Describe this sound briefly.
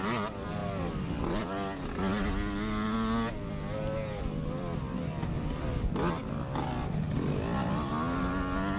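Motocross dirt bike engines revving, their pitch climbing and dropping again and again as the throttle is opened and shut.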